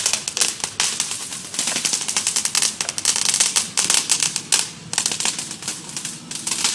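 Ground firework on asphalt crackling: a dense, rapid stream of small pops that eases briefly about four and a half seconds in.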